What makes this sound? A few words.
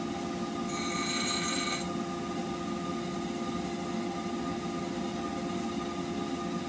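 bench grinder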